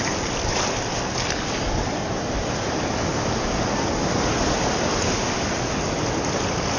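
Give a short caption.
Shallow surf washing in over the sand, with wind buffeting the microphone.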